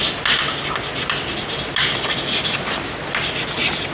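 Chalk writing on a chalkboard: faint scratching with a few sharp taps of the chalk against the board.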